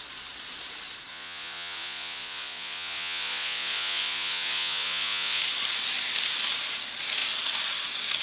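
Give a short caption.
N-gauge model train running past on a curved elevated track: a hissing rolling noise dotted with fast little clicks from the wheels.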